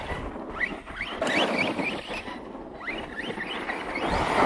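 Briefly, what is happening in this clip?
Brushless electric RC stunt truck driving on loose dirt: a high motor whine that rises and falls over and over as the throttle is worked, over a gritty noise from the tires on the dirt.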